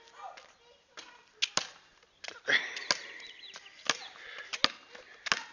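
Basketball bouncing on a concrete driveway as it is dribbled: an uneven series of sharp smacks, about one to two a second.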